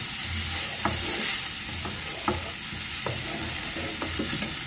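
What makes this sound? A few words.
frying pan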